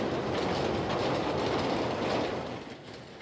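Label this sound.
toy train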